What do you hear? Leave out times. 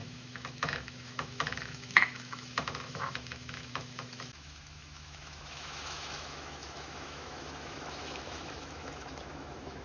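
A wooden spoon stirring bulgur, lentils and sautéed vegetables in a stone-coated pot, with irregular scrapes and clicks.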